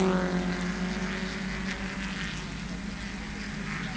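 Racing touring cars' engines heard from trackside as a steady, faint buzzing drone.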